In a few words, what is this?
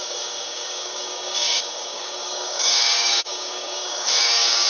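bench grinder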